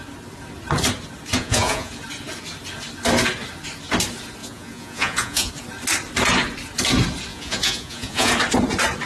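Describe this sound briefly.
A cat scrabbling at an open kitchen cabinet from atop a microwave: scattered knocks and taps of claws and the cabinet door.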